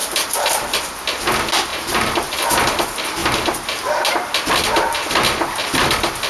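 Quick, hard breathing with short grunts in a fast rhythm from a man doing rapid short pull-ups, mixed with small clicks and a sharp knock about one and a half seconds in.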